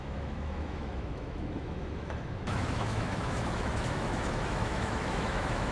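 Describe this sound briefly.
Steady rushing noise with a low rumble beneath.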